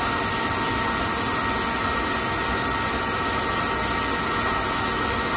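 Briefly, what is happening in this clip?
Okuma LB35 II CNC lathe running a program with its turret carriage feeding slowly along the bed: a steady machine hum and hiss with several high, steady whining tones.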